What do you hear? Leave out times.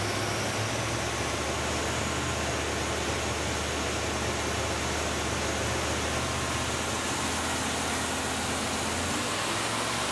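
Twin-turbo 427 cubic-inch LSX V8 running on a chassis dyno through dyno mufflers.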